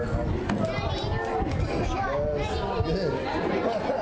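Overlapping chatter of several voices, children's among them, talking over one another.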